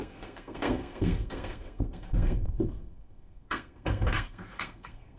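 The wooden camper's rear door and hatch being worked by hand: a series of knocks and clunks from the panels and latches, the loudest a heavy low thud about two seconds in. The thuds ring inside the small plywood box.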